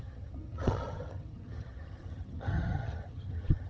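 Short noisy puffs of air close to a body-worn camera's microphone, about a second in and again nearly three seconds in, the second with a low thump. Near the end comes one sharp click as a finger touches the camera.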